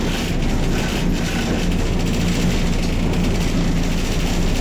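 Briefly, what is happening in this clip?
Neoplan/ELBO N4007 city bus heard from inside the cabin while under way: steady engine and road rumble.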